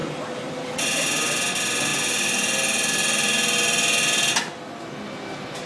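VISX excimer laser firing a rapid train of pulses to ablate the corneal surface in advanced surface treatment. It is a loud, steady pulsing that starts about a second in and cuts off abruptly about four and a half seconds in.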